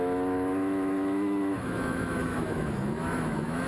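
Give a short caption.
Yamaha R1 inline-four engine at racing speed, heard from an onboard camera.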